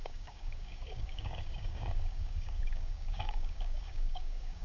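Underwater sound picked up by a camera in a waterproof housing: a low rumble of moving water against the housing, with scattered small clicks and crackles.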